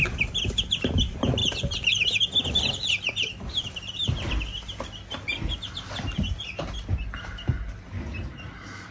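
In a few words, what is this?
chick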